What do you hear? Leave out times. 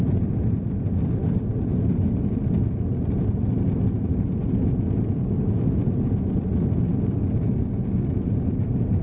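Airbus A330-200 taking off, heard inside the cabin behind the wing: a loud, steady, deep rumble of the engines at takeoff thrust.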